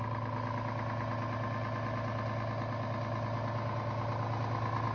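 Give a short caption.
Scania R450 tractor unit's 13-litre straight-six diesel idling steadily, heard up close at the open front grille.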